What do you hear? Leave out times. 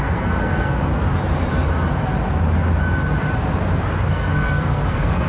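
Outdoor ambience: a steady low rumble.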